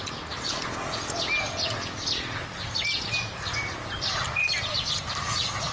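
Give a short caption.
Small birds chirping in short, high, repeated notes, over frequent small clicks and rustles of hands working on banana leaves.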